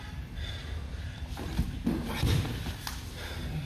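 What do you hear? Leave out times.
Grappling on foam mats: scuffing with scattered thuds of bodies and limbs hitting the mat.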